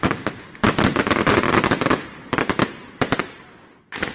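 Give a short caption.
Aerial fireworks display: a dense, continuous barrage of rapid bangs and crackling shell bursts.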